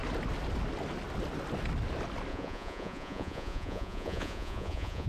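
Water splashing and lapping along the hull of a moving kayak, with wind buffeting the microphone.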